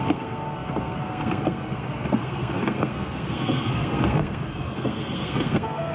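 Inside a moving car on a snow-covered road: a steady rumble of tyres and engine, with scattered knocks and thumps from the wheels going over the snow.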